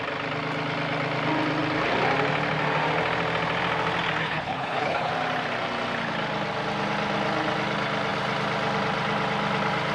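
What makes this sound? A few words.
chainsaw, tractor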